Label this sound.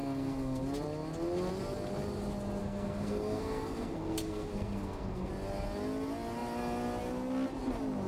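car engine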